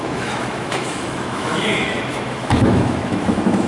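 Gym noise during a burpee box-jump workout: background voices and movement on rubber flooring. About two-thirds of the way in, a sudden louder, deeper, uneven stretch of noise begins.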